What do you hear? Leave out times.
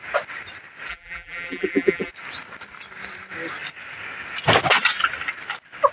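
Free-range chickens foraging.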